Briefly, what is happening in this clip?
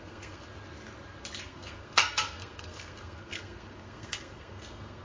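Eggs being knocked against a stainless steel mixing bowl to crack them.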